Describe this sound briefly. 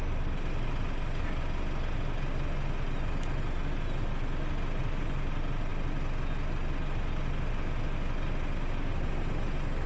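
Twin-engine turboprop airliner taking off, its engines at takeoff power heard from the far end of the runway as a steady low drone with hiss.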